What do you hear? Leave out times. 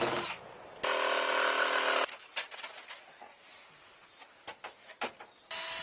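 Power drill driving screws in separate bursts.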